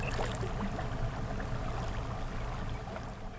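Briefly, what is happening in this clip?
Water bubbling and gurgling in a steaming geothermal creek: a dense run of small pops over a steady wash.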